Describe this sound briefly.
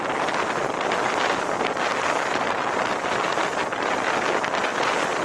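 Wind buffeting the microphone and water rushing past the hull of a small rigid inflatable boat running fast under outboard power, a steady loud rush.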